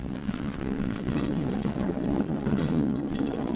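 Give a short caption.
Dog sled runners sliding over packed snow: a steady rumbling scrape with scattered rattling clicks. It is heard through a camera mounted on the moving sled.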